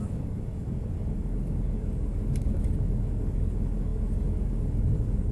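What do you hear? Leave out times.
Steady low engine and road rumble heard inside a truck cab on the move.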